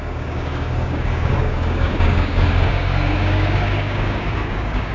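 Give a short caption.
Heavy road vehicle driving past.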